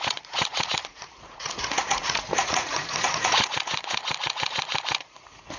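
Airsoft guns firing during a close-quarters game: rapid strings of sharp shots, several a second, densest through the middle and thinning out near the end.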